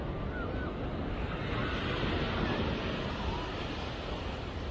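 Ocean surf rushing on the beach with wind on the microphone, swelling louder for a moment about two seconds in.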